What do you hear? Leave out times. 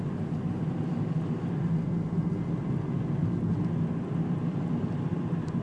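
Steady road noise of a moving car heard from inside its cabin.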